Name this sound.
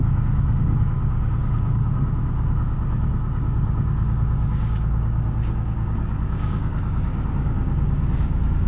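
boat engine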